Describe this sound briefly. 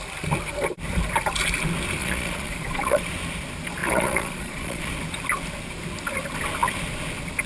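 Choppy water slapping and splashing against a kayak's hull, with irregular sharper splashes through a steady low rumble of wind on the microphone.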